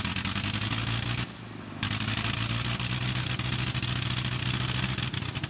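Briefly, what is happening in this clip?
Avro 504 biplane's engine running on the ground with its propeller turning.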